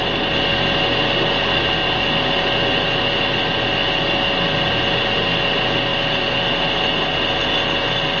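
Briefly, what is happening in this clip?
Lathe running steadily with a constant whine, spinning a glass vacuum tube in its chuck while a cutter is held against the glass to score a line around it.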